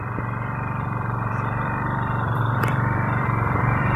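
An engine running steadily at an even speed, growing slightly louder.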